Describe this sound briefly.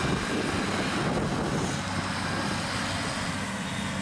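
Fendt Vario tractor and Bergmann TSW 3140 manure spreader at work, spreading manure. The engine runs steadily under load over the noise of the spreader.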